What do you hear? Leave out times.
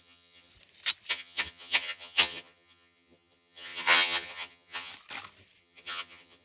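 Bamboo shoots being handled and peeled by hand: irregular tearing and crackling of their stiff husks, with a few sharp snaps.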